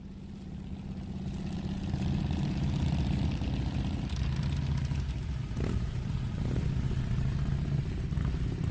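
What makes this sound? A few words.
motorcycle engine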